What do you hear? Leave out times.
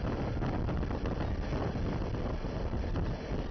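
Loud, steady wind rush buffeting the microphone at the open window of a fast-moving passenger train, mixed with the train's low running rumble.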